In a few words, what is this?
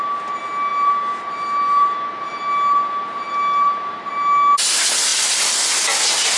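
spray gun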